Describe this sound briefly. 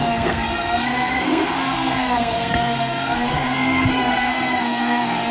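An engine running steadily at constant speed, a humming drone whose pitch wavers slightly, with a few faint knocks over it.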